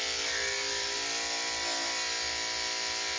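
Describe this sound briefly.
Electric dog grooming clippers with a #7 blade running with a steady hum while shaving a dog's body coat.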